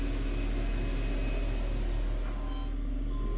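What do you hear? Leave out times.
Heavy diesel engines running steadily.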